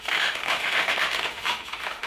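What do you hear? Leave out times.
Ice rattling inside a stainless-steel cocktail shaker shaken hard by hand.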